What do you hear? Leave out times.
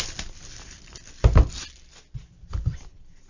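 Cardboard packaging being handled.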